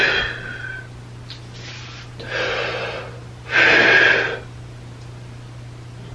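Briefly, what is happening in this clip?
A man's heavy breaths while flexing and holding bodybuilding poses: four forceful breaths in and out.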